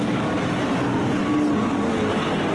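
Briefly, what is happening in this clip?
Engines of a pack of Super Stock dirt-track race cars running laps, loud and continuous, their pitch rising and falling as the cars accelerate and back off through the turns.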